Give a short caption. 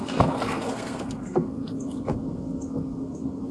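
Kayak paddles dipping and pulling through calm water.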